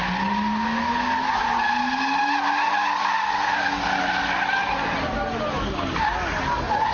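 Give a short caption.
Drift cars sliding through the course: engines revving up and down again and again in quick bursts over a continuous, wavering tyre squeal.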